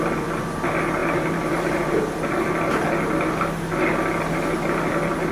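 Hejhome G7 Hyper robot vacuum's base station running with the robot docked: a steady motor whirr with a hum and an even rushing noise, its upper part rising and falling slightly, as the station works on the docked robot.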